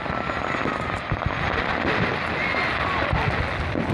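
Fireworks display: a dense crackle of small reports from bursting shells, with several heavier bangs scattered through, the loudest right at the start.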